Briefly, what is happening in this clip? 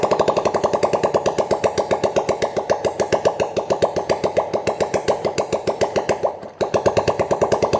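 A freshly reassembled Honda CG 125 single-cylinder four-stroke engine being test-run.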